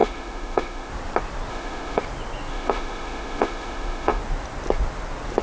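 Knife chopping sliced cheese on a wooden cutting board: about nine sharp, even knocks of the blade striking the board, roughly one and a half a second.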